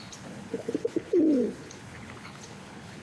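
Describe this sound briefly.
Rock pigeon cooing.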